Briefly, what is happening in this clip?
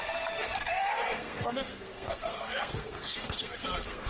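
A basketball being dribbled on an outdoor hard court, a series of short bounces, among the voices of players and onlookers.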